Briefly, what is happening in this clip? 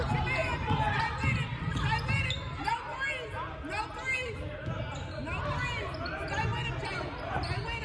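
Basketball game on a hardwood gym court: many short squeaks of sneakers on the floor and a ball bouncing, over chatter and calls from players and spectators, echoing in a large hall.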